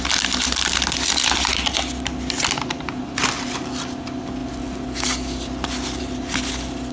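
Paper trading-card pack wrapper crinkling and tearing as it is pulled open, thick for about two seconds. Then quieter, scattered clicks of cardboard baseball cards being slid out and flipped through by hand, over a faint steady hum.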